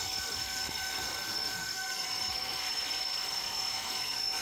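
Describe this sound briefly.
Saker 3-in-1 cordless brushless handheld vacuum running steadily, a constant motor whine over rushing air, as its narrow nozzle sucks dust from a car's gear-shift console.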